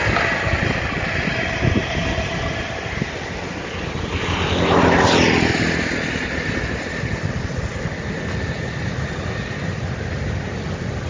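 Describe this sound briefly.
Steady rush of water pouring down a concrete sluice channel below a reservoir.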